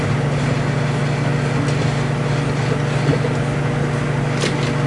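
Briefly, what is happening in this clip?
Emerson microwave oven running with light bulbs inside: a steady low hum.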